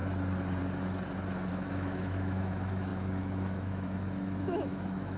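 Troy-Bilt riding lawn mower's engine running steadily while it mows grass.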